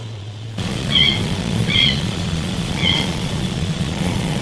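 Motor oil glugging from a plastic bottle into a motorcycle engine's oil filler, a low fluttering pour. Three short high chirps from an animal come over it.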